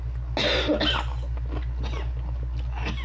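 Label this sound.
cough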